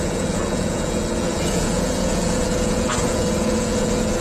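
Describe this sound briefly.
XCMG QY25K5A truck crane's diesel engine running steadily.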